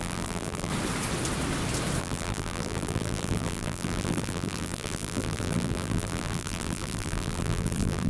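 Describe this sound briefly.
Steady rain falling with thunder.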